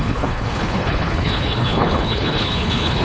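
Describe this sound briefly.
Motorcycle engine running at a steady cruise with wind buffeting the camera's microphone, a continuous loud rumble.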